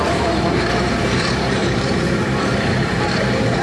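Landini 9880 tractor's diesel engine running steadily at idle while hitched to the pulling sled, an even low engine note.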